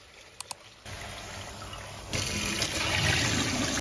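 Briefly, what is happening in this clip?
Knife cutting raw chicken on a plastic cutting board, a run of sharp cuts.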